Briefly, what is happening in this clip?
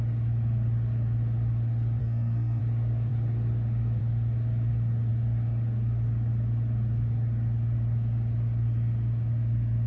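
A steady low mechanical hum, with a few light sharp clicks.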